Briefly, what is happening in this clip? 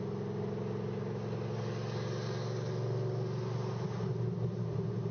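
Dodge Viper GTS's V10 engine heard from inside the cabin, running steadily at a moderate, even pitch while cruising, with only small rises and dips in pitch.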